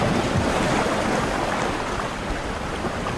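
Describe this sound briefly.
Ocean surf.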